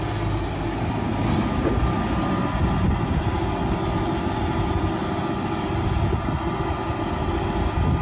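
Heavy farm machinery running steadily: the diesel engines of a wheel loader and of a tractor hitched to a feed mixer wagon.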